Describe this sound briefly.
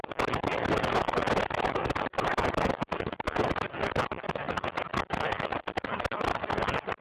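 Motorcycle riding at road speed: loud wind rush buffeting the microphone over the engine's running, choppy and cutting out briefly again and again.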